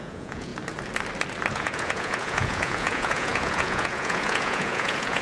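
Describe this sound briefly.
Theatre audience applauding.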